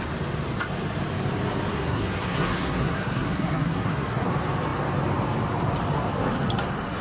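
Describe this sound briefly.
Roadside traffic ambience: motorbikes and cars passing on the road, a steady noisy rumble.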